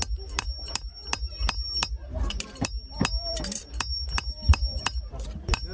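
Hand hammer striking sheet metal on a small iron post anvil in quick, steady blows, about three or four a second, each with a short metallic ring.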